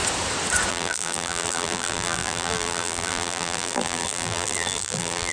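A metal hive tool prying between the wooden frames of a nuc box: scattered clicks, knocks and scrapes of metal on wood, one sharper knock about four seconds in and a cluster near the end. Birds chirp faintly behind.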